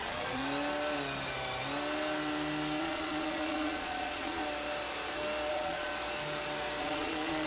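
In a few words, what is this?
vacuum cleaner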